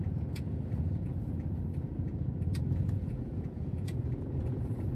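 Steady low rumble of a car's engine and tyres heard from inside the cabin while driving slowly on a wet road. A few scattered sharp ticks stand out.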